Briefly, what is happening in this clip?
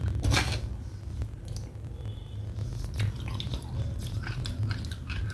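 Wet mouth sounds of someone eating soft red clay paste off a spoon: sticky smacks and clicks of lips and tongue, over a steady low hum.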